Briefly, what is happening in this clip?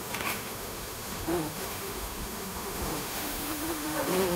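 A flying insect buzzing faintly, its wavering drone coming and going in several passes as it flies about.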